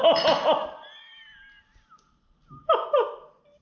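A burst of laughter lasting about a second, trailing into a high wavering whimper. Two short laughs follow about two and a half seconds in, and another starts near the end.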